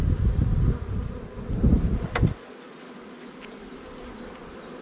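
Honeybees buzzing steadily around a brood frame held close. For the first two seconds or so a low rumble on the microphone sits under the buzz, with a single sharp click about two and a half seconds in; after that the buzz goes on alone, quieter.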